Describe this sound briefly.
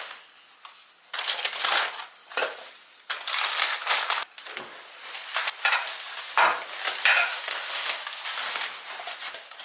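Plastic bubble wrap and packing plastic crinkling and crackling in irregular bursts as it is handled and wrapped around dishes by hand.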